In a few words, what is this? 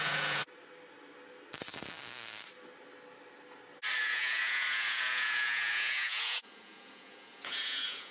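power tool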